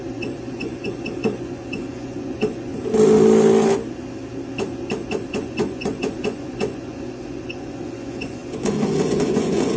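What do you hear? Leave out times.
JACK JK-T1906 pattern tacker's stepper-driven feed frame whirring as it is jogged with the programmer's arrow keys.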